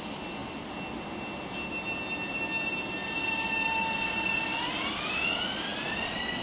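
LIRR M7 electric multiple-unit train pulling away, wheels rumbling on the rails. Its motor whine holds steady, then climbs in pitch about five seconds in as the train gathers speed.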